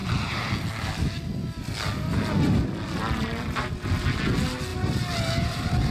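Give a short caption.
Goblin RC helicopter flying 3D aerobatics: its rotor and drive whine glides up and down in pitch as it swoops and flips, with the rotor blades whooshing throughout.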